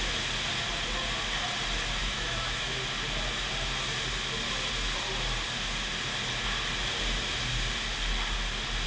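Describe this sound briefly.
Steady rushing of a FlowRider wave machine's pumped sheet of water streaming up the wave surface, a dense continuous noise with a deep low rumble beneath.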